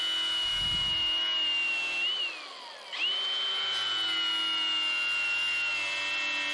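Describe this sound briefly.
Angle grinder running against the metal bottom plate of a washing-machine drum.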